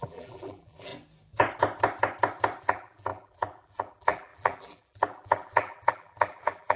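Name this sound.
knife chopping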